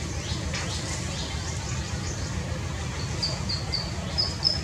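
Small birds calling in the trees: quick high descending chirps about twice a second, then from about three seconds in a string of short, high whistled notes. Under them runs a steady low rumble.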